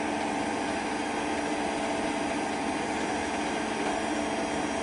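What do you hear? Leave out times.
Steady hum and hiss with a few fixed tones, unchanging and without any distinct events.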